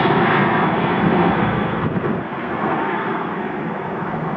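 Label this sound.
jet airliner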